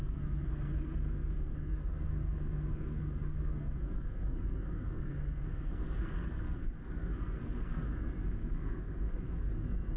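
Steady low rumble of a car driving at highway speed, heard from inside the cabin: tyre and engine noise. A low steady hum within it drops away about three and a half seconds in.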